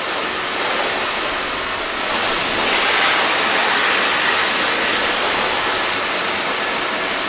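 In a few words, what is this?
pressure washer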